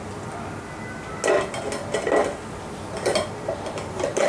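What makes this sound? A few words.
plastic wrapping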